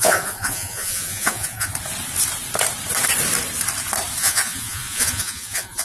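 Hands rubbing chilli powder and salt onto raw seer fish slices in a steel bowl: faint wet rubbing and squishing, with scattered light clicks of fingers and fish against the bowl.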